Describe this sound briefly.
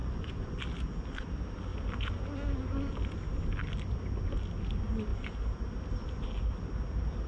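Honeybees buzzing around an open hive, single bees passing close with a brief wavering drone, and a few sharp clicks as wooden hive frames are handled.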